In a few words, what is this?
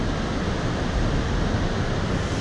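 waterfall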